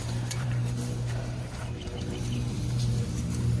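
A faint steady low hum, with a couple of light ticks.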